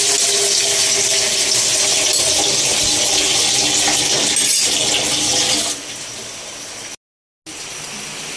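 Chicken broth boiling and bubbling in a metal wok while a metal ladle stirs it, with a couple of light clinks. About five and a half seconds in, it drops to a softer, steady bubbling, broken by a brief gap.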